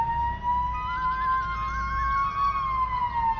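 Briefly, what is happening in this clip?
Ambulance siren heard from inside the cab.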